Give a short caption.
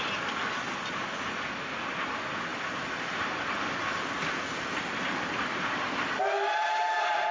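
Steam locomotive hauling a passenger train approaches with steady running noise.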